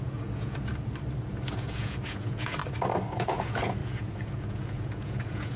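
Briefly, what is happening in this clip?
Paper instruction leaflets rustling and crinkling as they are handled and unfolded.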